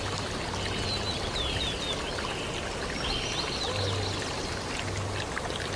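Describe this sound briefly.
Steady rushing outdoor noise.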